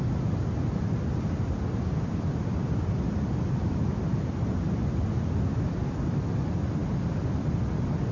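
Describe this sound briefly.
Steady white noise made to soothe a crying baby, deep and rumbling, with most of its weight in the low end and a softer hiss above. It holds the same level throughout.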